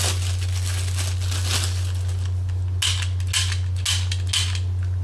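Plastic wrapping crinkling as a Cybergun Colt non-blowback airsoft pistol is unwrapped. Then come four sharp clicks about half a second apart as the pistol's mechanism is worked by hand.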